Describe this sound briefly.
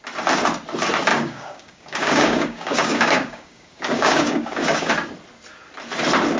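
Red canister vacuum cleaner's power cord yanked out of its reel again and again like a pull-start.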